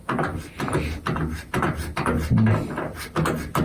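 Small irregular clicks and knocks, a few a second, from a hand turning the air-pressure regulator knob on a parts washer's metal control panel, with one louder knock about two and a half seconds in.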